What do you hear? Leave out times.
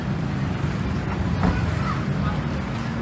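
Busy street-stall background.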